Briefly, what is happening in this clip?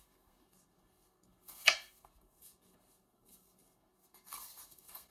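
Chef's knife slicing a red bell pepper, the blade knocking on a slatted bamboo cutting board.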